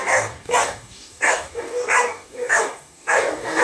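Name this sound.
dog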